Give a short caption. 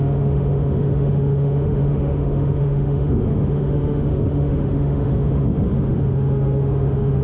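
A 2006 Suzuki GSX-R1000 K6's inline-four engine runs through a full Yoshimura carbon-titanium exhaust while the bike cruises at steady throttle.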